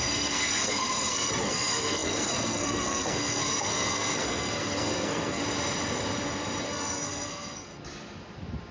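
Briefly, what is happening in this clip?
London Northwestern Railway Class 350 Desiro electric multiple unit running into the platform and slowing, with a steady rumble and several high-pitched squeals as it brakes.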